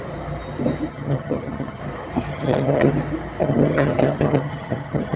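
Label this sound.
floor jack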